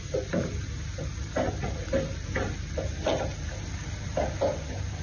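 Eggs cracked and dropped into a kadai of broccoli stir fry over a low flame: faint sizzling, with a few light taps and scrapes of eggshell and wooden spoon, the sharpest about three seconds in.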